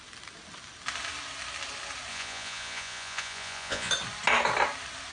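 A spoon stirring and scraping spiced potato-and-pea samosa stuffing in a pan on the stove, over a light sizzle. There are a few louder scrapes against the pan about four seconds in.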